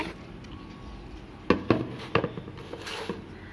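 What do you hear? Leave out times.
Plastic toy foam-dart blaster and its cardboard box being handled as the blaster is slid out of the box: a string of irregular clicks and knocks.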